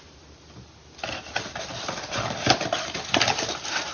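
Cardboard blaster box of trading cards and its foil packs being handled on a table: scattered soft taps, knocks and rustles, starting about a second in.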